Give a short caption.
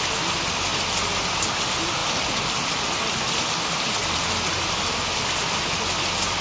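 Steady rain: an even hiss with faint, scattered drop ticks.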